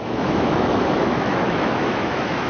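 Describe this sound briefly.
Surf breaking and washing up a sandy beach.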